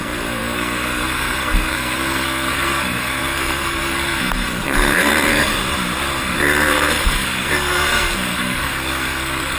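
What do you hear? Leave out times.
Honda CRF150R dirt bike's four-stroke single-cylinder engine revving up and down while riding, with repeated short bursts of throttle.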